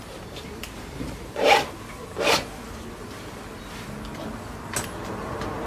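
Two short rubbing scrapes of a paintbrush on a stretched canvas, a little under a second apart, then a single faint click.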